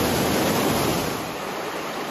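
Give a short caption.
Waterfall pouring into a rocky pool, a steady loud rush of water.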